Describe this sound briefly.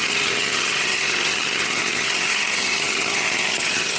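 SKIL mid-torque cordless impact wrench hammering as it backs a long lag screw out of hardwood.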